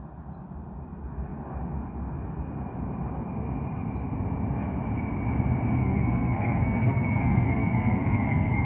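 Hitachi ETR 1000 high-speed electric train approaching, its rushing rumble and a steady high whine growing steadily louder.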